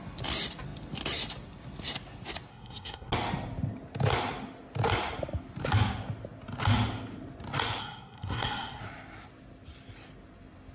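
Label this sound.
grater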